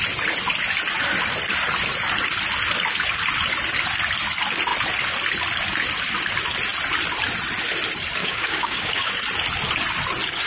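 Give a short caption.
A small cascade of water running down over stones: a faint, steady trickling and splashing with a fine patter of drops.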